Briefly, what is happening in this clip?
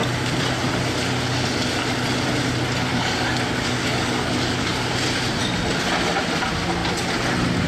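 Hitachi 670 LCH large hydraulic excavator's diesel engine running steadily under load, with scattered knocks and crunches of demolition work.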